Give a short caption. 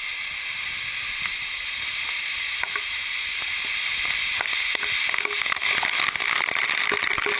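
Heavy spray from a tall waterfall rushing and crashing, with water drops striking the GoPro in dense rapid clicks.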